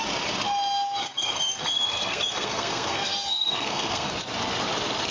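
Busy street din from a crowd and traffic, with short, high horn toots sounding over it several times in the first half.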